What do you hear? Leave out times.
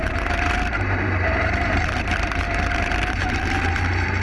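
Go-kart engine heard from on board the kart, its note climbing as the kart accelerates and dropping as it slows, several times over, with a heavy low rumble underneath.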